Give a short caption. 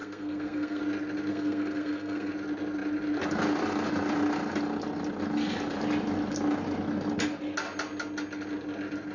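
Electric cable-stripping machine running with a steady motor hum as insulated copper cable is fed through its rollers and blades.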